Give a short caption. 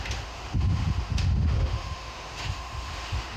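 Bricklayer's trowel scraping and tapping on wet mortar and brick, short clicks scattered throughout, over an irregular low rumble and a faint steady hum.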